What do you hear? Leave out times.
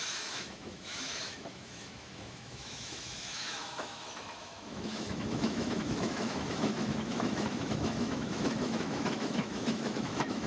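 Peckett 0-6-0 saddle tank steam locomotive running along the line, heard from the cab, with wheels clattering on the rails.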